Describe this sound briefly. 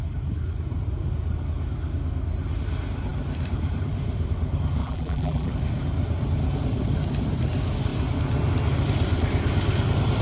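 A freight train rolling past, its diesel locomotives giving a heavy low rumble. Over the rumble come high, steady squeals of wheel flanges grinding against the rail on the curving track.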